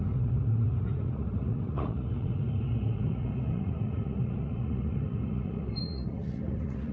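KONE KSS220 scenic hydraulic elevator car travelling, with the hydraulic drive giving a steady low hum. A short high beep sounds about six seconds in.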